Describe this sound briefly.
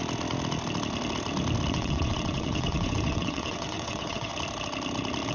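Suffolk Pony two-stroke stationary engine running on its own, brought back to life with a points and carburettor clean after years unused.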